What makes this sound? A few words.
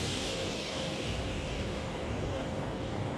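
train air release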